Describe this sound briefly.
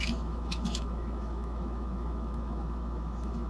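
Thin plastic stencil sheets being handled and swapped.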